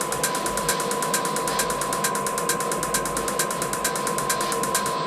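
Chinese 8 kW diesel air heater running: its fuel dosing pump ticks rapidly and evenly over a steady whine from the blower. The ticking stops near the end.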